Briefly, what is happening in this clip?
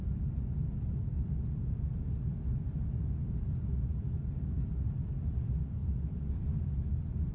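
Cabin noise of an Airbus A330-300 with Rolls-Royce Trent 700 engines on its takeoff roll: a loud, steady rumble of engines and runway.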